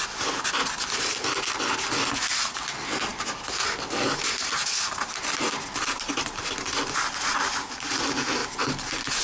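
Folded origami paper being flattened by hand on a tabletop: fingers rubbing and pressing the creases make a stream of short, irregular rustles and crinkles.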